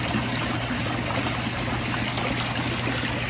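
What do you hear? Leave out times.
Gray treefrogs calling, with short trills standing out now and then, over a steady trickle of water and a low hum.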